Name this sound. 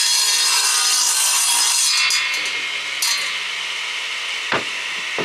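radial arm saw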